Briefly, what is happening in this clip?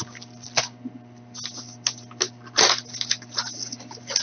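Plastic shrink-wrap being torn and crinkled off sealed Panini Select hockey card boxes, with the boxes handled and set down: irregular crackles, rustles and sharp snaps. A steady low hum sits underneath.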